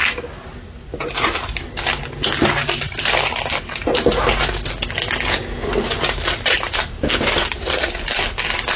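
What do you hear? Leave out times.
Clear plastic packaging sleeves crinkling and rustling in irregular bursts as they are filled, handled and stacked.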